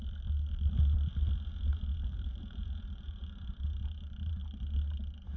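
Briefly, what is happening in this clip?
Mountain bike riding over a dirt forest trail, heard through a handlebar-mounted camera: a steady low rumble of wind and tyre on dirt, with frequent rattles and knocks from bumps.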